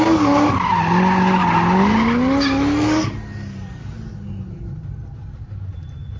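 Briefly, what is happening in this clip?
C6 Corvette drift car's engine revving up and down, with tyres screeching as the car slides.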